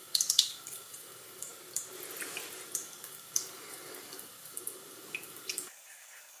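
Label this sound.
dripping water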